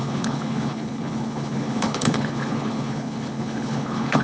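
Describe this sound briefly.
Clicks from a laptop being operated.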